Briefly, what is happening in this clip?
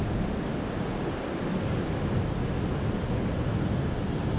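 Waterfall and fast river rapids rushing in a steady wash of white-water noise, with wind buffeting the microphone.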